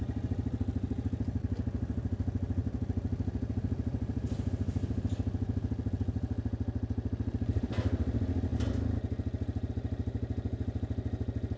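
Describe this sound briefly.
ATV engine running close by as the quad rolls along.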